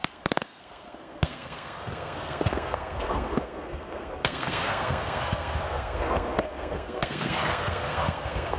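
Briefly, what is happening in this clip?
Daytime aerial firework shells bursting in loud explosions.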